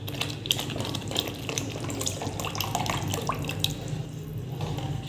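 Wooden spatula stirring curd into a thick gravy in a steel pan: wet squelching and sloshing with small scrapes and clicks against the pan, easing off near the end.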